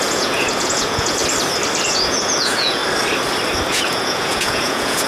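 Rural outdoor ambience: a steady high-pitched insect trill, with a few short bird chirps in the first half and a couple of faint clicks.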